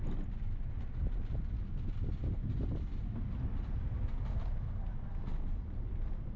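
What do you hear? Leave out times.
Steady wind rumble on the microphone of a camera carried while cycling, with faint street noise beneath it.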